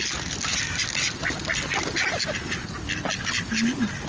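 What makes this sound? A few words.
duck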